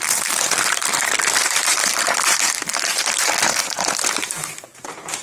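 A bag of cat treats being crinkled and rustled by hand: a dense run of crackling that dies away near the end.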